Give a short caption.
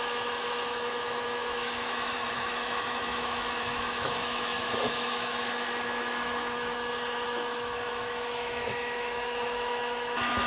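Electric heat gun running steadily.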